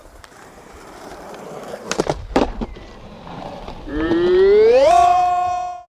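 Skateboard wheels rolling on concrete, growing louder, then a few sharp clacks of the board on the ground about two seconds in. Near the end a loud, drawn-out yell rises in pitch, holds, and cuts off suddenly.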